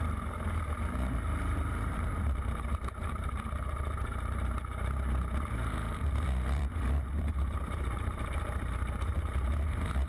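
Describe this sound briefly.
Off-road vehicle engine running hard under throttle, with heavy wind buffeting on the microphone.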